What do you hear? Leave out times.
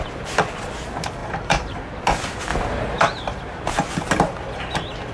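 A handful of short, sharp clicks and taps at irregular intervals over a faint steady hiss.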